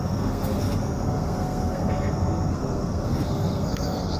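Distant, steady low rumble of a Cessna Citation CJ3's twin turbofan engines as it lands, under a steady high insect hum. A few short bird chirps come about two seconds in and again around three and a half seconds.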